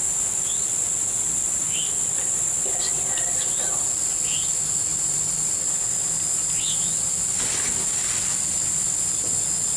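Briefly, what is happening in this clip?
Steady high-pitched drone of a summer insect chorus, with a few short rising chirps scattered through it.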